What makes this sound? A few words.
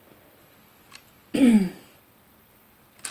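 lace handling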